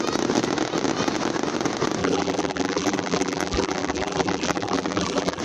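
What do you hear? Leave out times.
Fireworks display: a dense, continuous barrage of crackling and popping.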